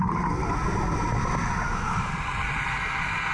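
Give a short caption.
Scuba diver breathing through a regulator underwater.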